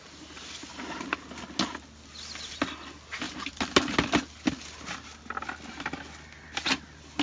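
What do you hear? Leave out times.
Scattered clicks, light knocks and rustling from plastic bait gear and boilies being handled.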